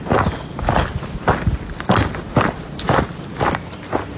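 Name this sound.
footsteps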